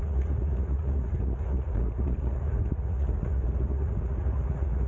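Wind buffeting the microphone of a moving rider: a steady, loud low rumble.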